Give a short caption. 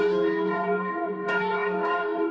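A ring of eight church bells, tenor 22 cwt in E flat, rung full circle in change ringing, heard from inside the bell chamber: a continuous, even stream of loud strikes over a sustained low hum, with the bell nearest the microphone the loudest.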